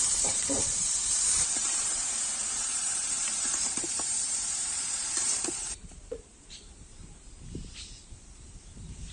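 Vegetables sizzling loudly in hot oil in a karai, stirred with a metal spatula, with a few scrapes and clicks. The sizzle cuts off suddenly about five and a half seconds in, leaving a faint outdoor background with a few light ticks.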